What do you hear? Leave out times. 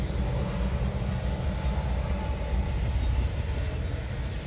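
Diesel-electric freight locomotives passing close by, their engines rumbling loudly.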